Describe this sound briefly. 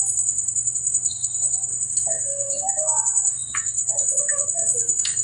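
A steady, high, finely pulsing insect trill, with scattered soft rustles and taps from vinyl sticker lettering being handled and pressed onto the truck's side.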